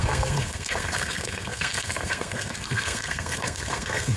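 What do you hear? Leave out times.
Catfish flapping and slapping against a plastic basket and basin while muddy water splashes and drains through the basket's mesh.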